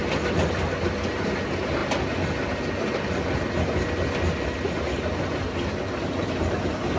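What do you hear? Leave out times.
TESAB 1150TC tracked cone crusher running under load, crushing rock: a loud, steady rattling din of stone going through the crusher and onto the conveyors.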